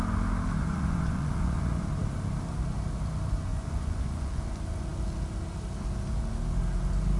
We were all extremely surprised (alarmed even) when this huge fossil fuel machine moved closer and closer to the mics and then receded. Nobody know what it is (probably a large tractor). It led to much speculation in the chat. Other works sounds are audible in the far distance - also unknown. There is no wind, the generator is not rotating, but still hums continuously and twangs occasionally.
24 March 2021, 19:15